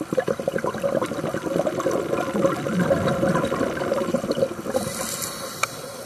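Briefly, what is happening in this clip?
Scuba diver breathing through a regulator underwater. A hissing inhale leads into a long bubbling exhale.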